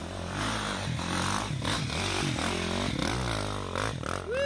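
Dirt bike engine revving up and down in short bursts at low speed, with clattering and scraping as the bike pushes through brush and branches. Near the end the revs rise and hold at a higher pitch.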